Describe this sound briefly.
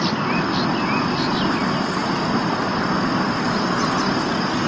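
Small birds chirping and calling over a steady outdoor background noise.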